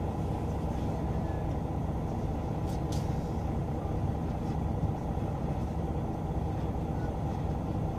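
City bus engine and cabin noise heard from inside the bus: a steady low rumble while the bus creeps and stands. A brief knock comes right at the start.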